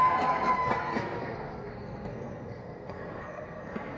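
A few basketball bounces and thuds on a concrete court, under crowd voices that die down over the first two seconds. A steady tone stops about a second in.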